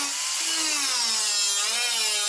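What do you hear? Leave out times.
Angle grinder cutting through a car's sheet-metal body panel, its whine dipping and rising again and again as the disc bites into the steel and eases off.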